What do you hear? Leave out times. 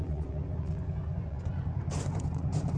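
Car engine idling with a steady, deep rumble.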